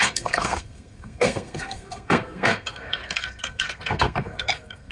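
Metal spoon clinking and scraping against a glass cup as a drink is scooped and stirred: a few sharp knocks early on, then a quick run of small clicks.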